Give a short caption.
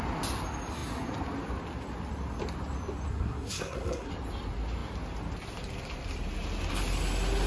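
A city bus close by at the kerb.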